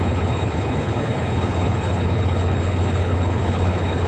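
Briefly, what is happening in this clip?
Railway train noise close by: a steady low hum under an even rushing noise, with no sharp events.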